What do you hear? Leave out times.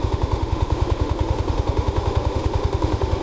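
Single-cylinder diesel engine of a walk-behind power tiller chugging with fast, even firing knocks while its rotary tiller works the soil.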